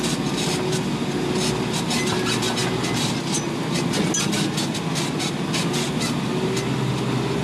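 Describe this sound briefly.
Isuzu NPR 4WD truck's diesel engine running on a rough road, its pitch rising and falling slowly with the revs. Constant small rattles and clicks run under it.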